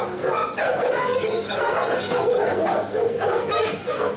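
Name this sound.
dog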